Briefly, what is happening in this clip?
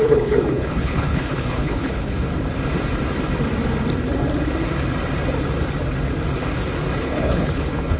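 Dishwasher running through its wash cycle: a steady motor hum under rushing, sloshing water, with low moaning tones that rise and fall now and then.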